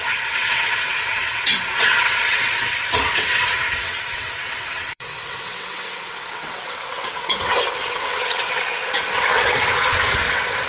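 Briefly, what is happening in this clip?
Chicken pieces sizzling as they fry in a stainless steel pot, stirred with a metal spoon that clicks and scrapes against the pot many times.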